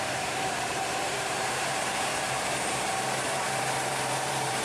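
Diesel engine of an Isuzu FVZ 285PS tanker truck running under load at low speed, heard as a steady hissing rush over a low engine note that grows louder as the truck comes closer.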